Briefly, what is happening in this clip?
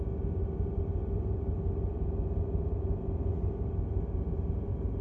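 The 90 class locomotive's diesel engine runs steadily in the cab.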